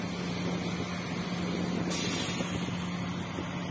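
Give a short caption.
Workover rig machinery running steadily with a constant hum, with gusts of wind on the microphone.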